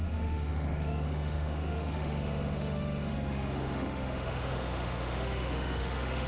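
New Holland tractor's diesel engine running loudly and steadily, its pitch shifting slightly about half a second in.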